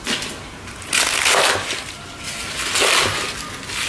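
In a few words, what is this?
knife chopping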